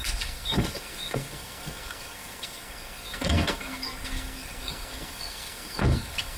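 Driver's door of a Volvo XC40 being opened and shut, with two loud thuds about two and a half seconds apart and lighter knocks before them. A faint steady hum runs for about a second and a half between the thuds.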